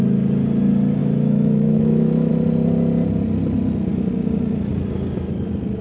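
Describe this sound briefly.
Ducati Streetfighter V4's 1103 cc V4 engine running under way at low to moderate revs.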